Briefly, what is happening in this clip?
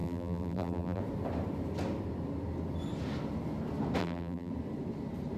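Belt-driven bakery dough mixer running with a steady rumble and hum, as flour is tipped into its steel bowl.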